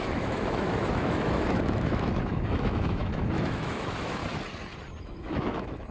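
Wind blasting the phone's microphone on a motorboat running at speed: a loud, steady rushing noise that eases about four and a half seconds in, then comes back in gusts.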